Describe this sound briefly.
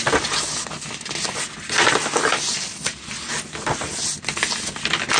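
Large handmade junk journal's heavy, grungy paper pages rustling and crinkling as they are turned by hand.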